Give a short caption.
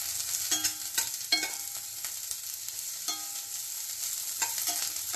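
Chopped onion and garlic sizzling steadily in hot sunflower oil in a frying pan while being stirred.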